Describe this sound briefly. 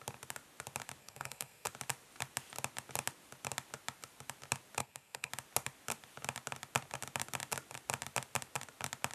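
Long natural fingernails tapping fast and lightly on the hard plastic lid of an eyeshadow palette.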